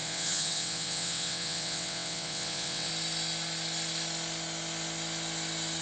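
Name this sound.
concrete saw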